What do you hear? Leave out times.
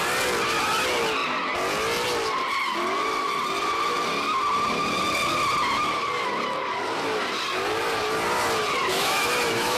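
A car doing a sustained burnout with its tires squealing continuously, while the engine revs rise and fall again and again as the throttle is worked.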